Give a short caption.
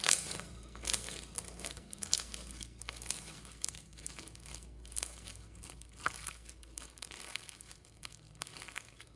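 White slime being squeezed and stretched by hand with pink foam beads worked into it.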